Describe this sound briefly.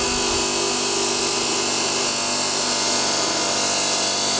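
Power saw cutting a slice from an agate nodule: a steady motor hum with the blade grinding through the stone.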